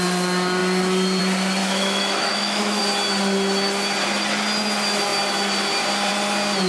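Electric motor of a handheld power tool running at a steady speed, then switched off about six and a half seconds in and winding down with a falling pitch.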